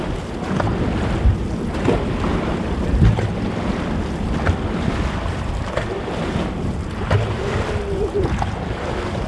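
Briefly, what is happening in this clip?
Wind buffeting the microphone over rushing, splashing water from a dragon boat on the water, with scattered short knocks and splashes.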